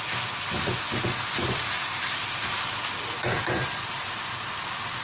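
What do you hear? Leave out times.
Stir-fry of noodles and vegetables sizzling steadily in a wok, stirred and tossed with a spaghetti server and wooden spatula.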